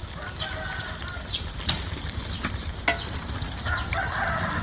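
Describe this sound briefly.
Flour-battered banana pieces deep-frying in oil in a wok: a steady sizzle, with sharp clicks now and then as metal tongs lift pieces out onto a steel tray.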